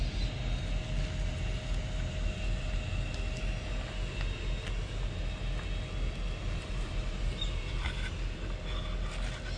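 Steady low rumble of outdoor background noise, with a faint steady hum and a few short high-pitched sounds about seven and a half seconds in.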